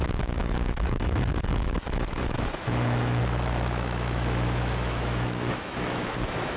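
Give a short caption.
Loud hiss and buzz of static from an analog FPV video receiver.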